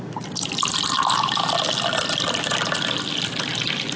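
Coffee poured from a black carafe into a glass: a steady splashing stream that starts about half a second in and stops near the end.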